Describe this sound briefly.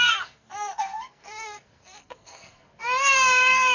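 Two-month-old baby crying.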